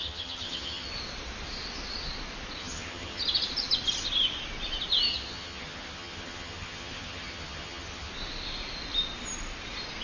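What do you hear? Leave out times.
Small birds chirping and twittering, many short high chirps and quick trills coming in irregular bunches, over a faint steady hiss.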